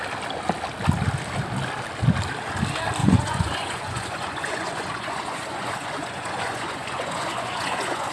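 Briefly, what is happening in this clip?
Steady flow of swimming-pool water running over tiled steps and into the overflow gutter.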